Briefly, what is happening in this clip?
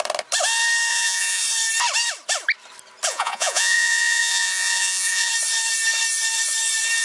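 Stick blender motor whining at high speed as it mixes cold-process soap batter, which is thickening toward trace.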